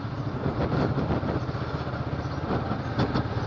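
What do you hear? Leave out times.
Motorcycle engine running steadily while being ridden, with road and wind noise and a few sharp clicks.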